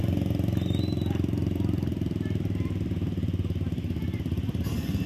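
Motorcycle engines running at low speed close by, a steady low rumble of rapid firing pulses.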